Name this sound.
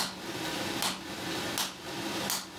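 hammer on anvil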